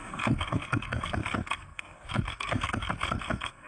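Two rapid strings of sharp airsoft gunshots, about seven shots a second, the first starting about half a second in and the second near the middle, each lasting about a second and a half.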